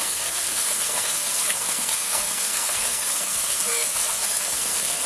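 Small waterfall pouring into a pool: a steady rush of falling water.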